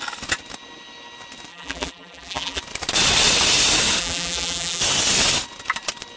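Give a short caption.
Scattered light clicks and taps.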